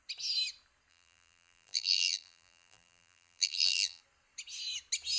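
Fulvous whistling-duck calling: five short, high, squeaky calls, spaced one to two seconds apart, the last two close together.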